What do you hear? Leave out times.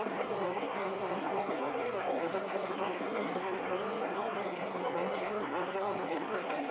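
A small stream flowing steadily over rocks and a low cascade, an even rushing and splashing of water.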